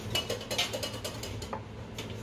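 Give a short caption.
Ceramic plates and bowls clinking and knocking as they are set down and moved on a wooden serving board.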